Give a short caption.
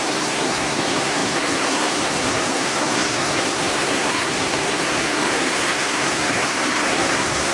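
Creek water cascading over sloping bedrock in a small waterfall: a steady, even rush of water.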